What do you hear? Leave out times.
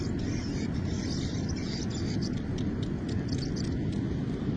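Steady low rumble of wind on the microphone.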